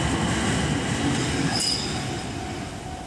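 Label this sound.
train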